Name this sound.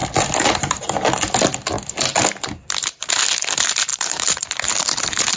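wrapper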